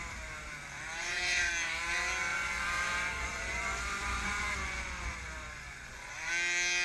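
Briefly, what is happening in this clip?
Minimoto (pocket bike) two-stroke engine heard from onboard at racing speed, revving up along the straights and dropping off into the corners, its pitch rising and falling again and again.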